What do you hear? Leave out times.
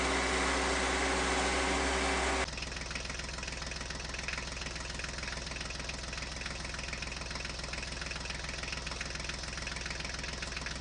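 Vehicle engines running at a steady idle, cutting abruptly from one engine sound to another several times.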